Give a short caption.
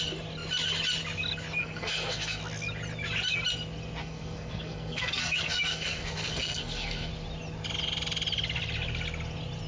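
Woodland kingfisher calling.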